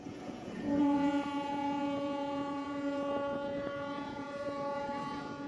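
Train horn sounding a long single-pitch blast, broken briefly near the start and stopping near the end, over the rushing noise and wheel clatter of passenger coaches passing close by.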